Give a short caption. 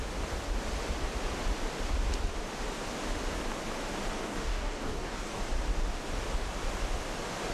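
Steady rush of a whitewater mountain river running through a rocky gorge.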